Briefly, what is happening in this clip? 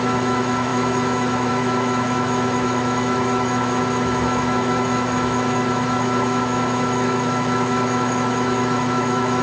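Metal lathe running steadily, its drive giving an even whine of several steady tones, while a diamond-shaped insert takes a slow-feed turning cut on a metal part.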